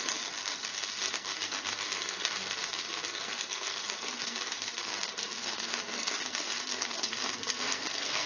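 A MIG welder's arc running a continuous bead on a steel frame: a steady, dense crackling sizzle.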